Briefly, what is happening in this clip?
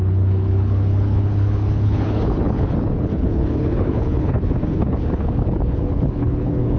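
Boat engine, first a few knocks.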